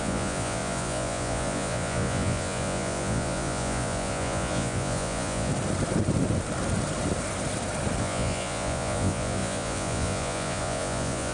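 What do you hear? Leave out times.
A twin-engine medical helicopter's turbines running steadily with the main rotor turning, giving a constant high whine over a steady rush.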